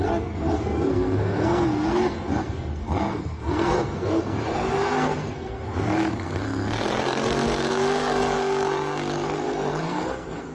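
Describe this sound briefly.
Megalodon monster truck's supercharged V8 engine revving up and down in quick pulses.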